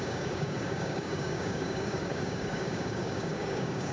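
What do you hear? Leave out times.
Steady road noise inside a car at freeway speed: the tyres on the pavement and the wind against the body make an even roar with a faint steady hum under it.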